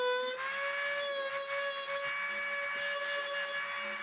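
Dremel rotary tool running at high speed, grinding the metal wings off a gas airsoft magazine's bottom piece: a steady high whine over a grinding hiss, its pitch dipping briefly near the start as the bit bears down. One sharp click near the end.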